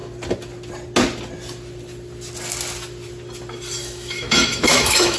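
Dishes and cutlery clattering: a few light clinks, a sharp knock about half a second in, then a quick run of clattering near the end, over a faint steady hum.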